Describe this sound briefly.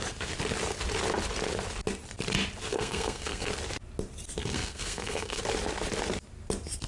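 Hands squeezing and crushing blocks of gym chalk: a continuous, irregular crunching and crumbling, thick with small sharp cracks as the blocks break apart in the fingers.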